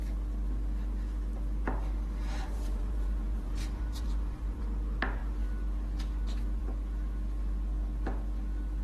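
A white wax candle drawn across paper, giving a few faint scratchy strokes and light taps at irregular intervals over a steady low hum.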